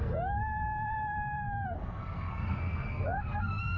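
Roller coaster riders screaming: one long high scream that swoops up and is held for over a second, then another rising and held near the end, over a steady low rumble of wind and the running coaster.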